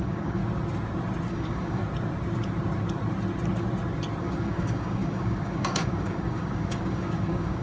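Steady low background hum, with faint small clicks from a nut driver and an RC steering knuckle being handled, and one sharper click about five and a half seconds in.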